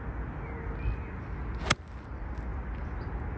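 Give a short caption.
Golf iron striking the ball off fairway turf.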